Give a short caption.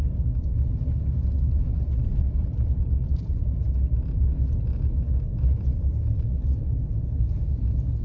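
Car driving slowly on a rough road, heard from inside the cabin as a steady low rumble of engine and tyres, with faint scattered clicks.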